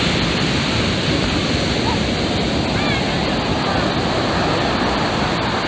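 Surf breaking and washing up on a sandy beach: a steady rushing noise.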